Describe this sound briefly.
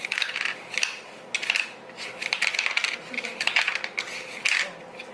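Wooden discs of a tabletop sling puck game clacking against the wooden board and each other. The players fire them back and forth through the centre slot, giving many quick, irregular clicks and knocks.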